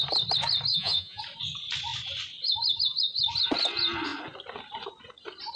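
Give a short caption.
Dry cement chunks crumbling in the hands: crackling breaks and powder and grit spilling into a bowl.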